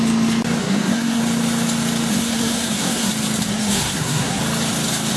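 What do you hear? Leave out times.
Agrinova AS10 self-propelled leaf vacuum running steadily, its engine hum under the rush of air and dry leaves drawn up through the suction hose.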